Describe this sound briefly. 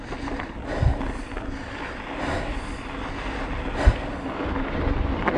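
Bicycle tyres rolling over a rough gravel dirt road, a steady rough noise with scattered knocks and clicks from stones and the bike rattling.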